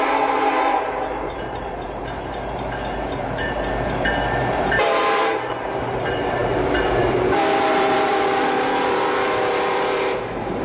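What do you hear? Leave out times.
Union Pacific diesel freight locomotive sounding its chime air horn as it approaches.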